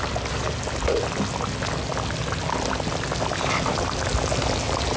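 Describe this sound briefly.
Chicken soup bubbling at a boil in a black iron kadai, a steady bubbling hiss.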